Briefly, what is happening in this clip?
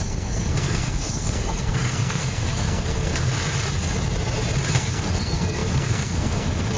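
Empty double-stack intermodal well cars rolling past close by: a steady rumble and clatter of steel wheels on the rails, with short high-pitched squeals now and then.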